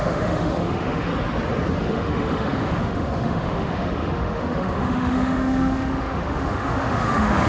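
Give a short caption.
Highway traffic passing close by, a steady stream of cars, vans and trucks with engine and tyre noise.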